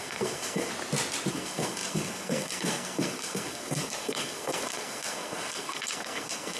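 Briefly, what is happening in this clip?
Footsteps going down bare wooden stairs.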